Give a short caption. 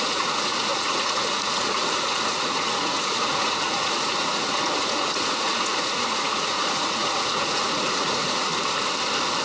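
Hail mixed with rain pouring down on lawns and pavement: a steady, dense hiss with an occasional sharper tick of a hailstone striking.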